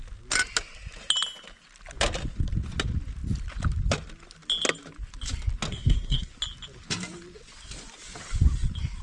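Small glass tea cups clinking against each other and a metal tray, many short clinks, several with a brief high ring. Near the end, tea pouring from a kettle into the glasses.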